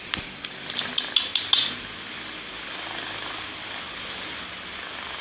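Tabby kitten purring steadily while its belly is rubbed. A quick run of sharp clicks and taps comes about half a second in.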